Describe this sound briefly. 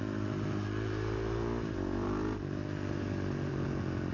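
KTM 500 EXC single-cylinder four-stroke running loud through an FMF exhaust with the dB killer removed, its engine speed climbing and dropping back several times as the rider accelerates and eases off.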